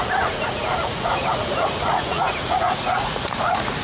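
An animal calling, a quick, even series of short arched notes at about three a second.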